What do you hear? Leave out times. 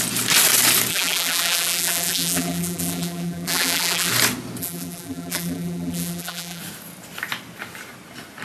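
Dry cereal pouring from plastic bags into a ceramic bowl: a dense rattle of many small hard pieces striking the bowl and each other, with the bag crinkling.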